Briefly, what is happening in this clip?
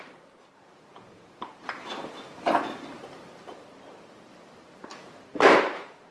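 Small metal parts of a motorcycle handlebar clamp and its split roll pins clicking and knocking against each other and a steel workbench as they are handled.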